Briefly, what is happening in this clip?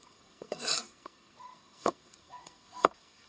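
A cleaver chopping a carrot on a wooden stump chopping block: single sharp knocks at irregular intervals.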